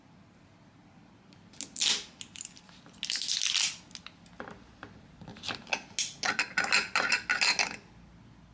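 Metal screw lid of a glass jar being twisted open by hand: a short scrape about one and a half seconds in, a longer grinding rasp a little later, then a quick run of clicks and taps.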